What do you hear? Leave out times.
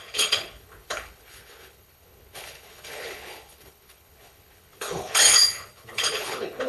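Hammer and spanner clanking on steel as a seized suspension nut is knocked loose.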